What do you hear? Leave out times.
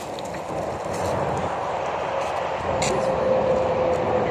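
Steady rush of traffic from a nearby interstate.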